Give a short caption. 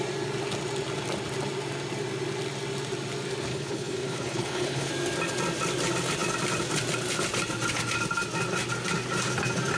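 Breville centrifugal juicer's motor running steadily at a low speed setting as carrots are shredded.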